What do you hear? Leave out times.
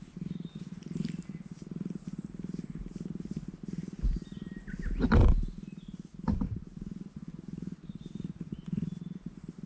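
A domestic cat purring steadily, close to the microphone, as it is stroked on the head. A few sharp knocks break in.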